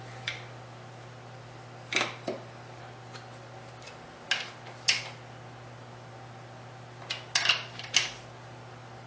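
A handful of sharp metallic clicks and clinks from a wrench being handled at the crankshaft of an engine block on its stand, with a cluster of them near the end. A steady low hum lies underneath.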